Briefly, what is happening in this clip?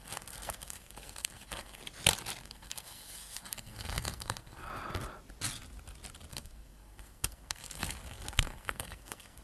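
Dry leaves crinkled and crushed between gloved fingers close to the microphone: irregular crackles and rustles.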